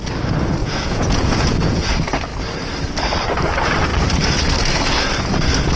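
Mountain bike descending a dirt singletrack at speed: wind rushing over the microphone, tyres rumbling on the dirt, and frequent knocks and rattles as the bike hits bumps.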